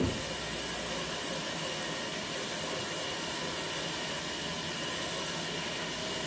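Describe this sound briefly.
Band sawmill running and cutting through a log: a steady hiss with a thin high whine.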